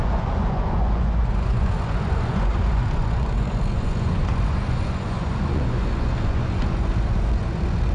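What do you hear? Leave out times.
Steady rush of wind and tyre noise from riding a mountain bike over city pavement, with road traffic around.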